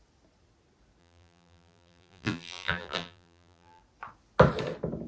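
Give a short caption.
Plastic skincare bottles handled and set down on a countertop.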